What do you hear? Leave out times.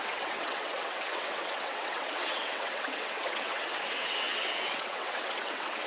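Shallow river running fast over a cobble bed: a steady rushing, babbling flow of water.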